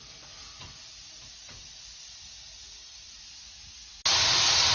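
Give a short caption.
Mostly quiet, with a couple of faint short sounds.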